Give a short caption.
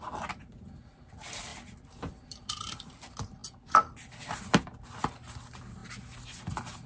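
Scissors trimming paper, with paper and card rustling and scraping as the journal is handled on a cutting mat, and a few sharp light knocks.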